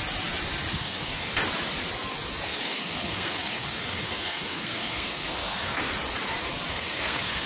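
Freshly filled bag-on-valve aerosol can of silicone spray hissing steadily as it sprays. Two sharp clicks come about one and a half and five and a half seconds in.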